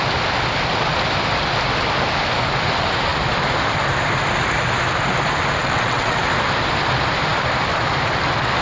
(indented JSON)
{
  "title": "Balian River, Sec., Balian Rd.New Taipei City - Stream",
  "date": "2012-07-16 07:01:00",
  "description": "Stream of sound, birds\nSony PCM D50",
  "latitude": "25.10",
  "longitude": "121.63",
  "altitude": "37",
  "timezone": "Asia/Taipei"
}